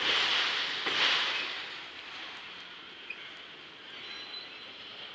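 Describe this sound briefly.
CSX autorack freight cars rolling slowly past on the rails as the train slows toward a stop, a steady rumble with a few sharp clicks.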